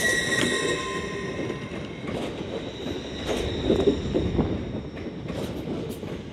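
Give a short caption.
LNER Azuma (Hitachi Class 800-series) train pulling out and rolling past close by, with wheels clicking over rail joints and pointwork.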